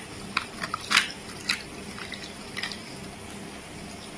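Ice cubes in a glass faintly crackling and clicking as green tea is poured over them, with a handful of sharp ticks in the first three seconds.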